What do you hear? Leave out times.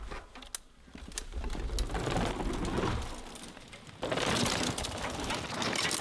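Mountain bike's freehub clicking as the bike is wheeled over wooden north-shore planks, with scattered knocks of tyres and frame on the boards.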